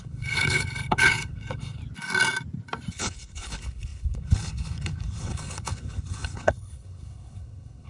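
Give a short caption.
Rope rubbing and scraping against green bamboo poles as lashings are wrapped and pulled tight, with small clicks of the poles being handled.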